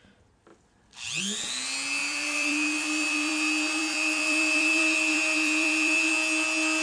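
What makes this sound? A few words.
rotary tool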